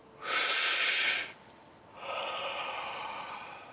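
A man smoking a joint: a loud, hissing drag of about a second, then after a short pause a longer, quieter breath out of the smoke.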